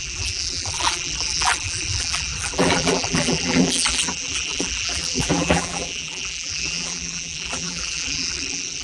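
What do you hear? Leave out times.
Insects chirping steadily in the grass, with scattered knocks and clatters of camping gear being handled and set down.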